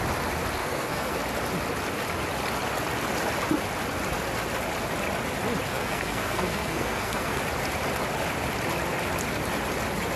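Shallow floodwater rushing and babbling over a muddy road close by, a steady running-water sound, with one brief sharp knock about three seconds in.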